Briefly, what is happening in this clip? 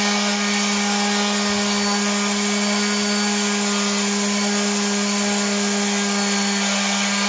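Electric random orbital sander running steadily, its pad grinding down cured polyester-resin fiberglass putty.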